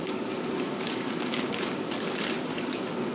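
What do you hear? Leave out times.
Plastic zip-top bag crinkling faintly in irregular bursts as it is handled and rubbed from the outside to knead a cornstarch, water and oil mixture inside.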